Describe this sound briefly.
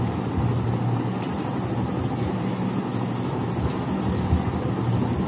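A steady low hum in the background.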